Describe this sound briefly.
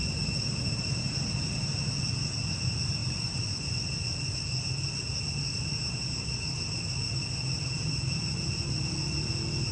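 Steady, high-pitched insect chorus droning without a break over a low rumble.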